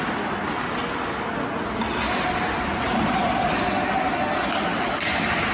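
Live ice hockey play heard from the stands: skates and sticks on the ice over the steady noise of the rink, growing a little louder midway, with one sharp crack near the end.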